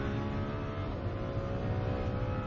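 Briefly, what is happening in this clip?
Ferrari 599XX's V12 engine heard from inside the car under hard acceleration, rising in pitch through the gears.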